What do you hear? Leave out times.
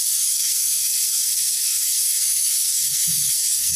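Steady high hiss of background noise.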